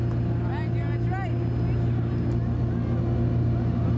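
Amphibious tour boat's engine running with a steady low drone, with passengers' voices and a few brief high-pitched exclamations about a second in.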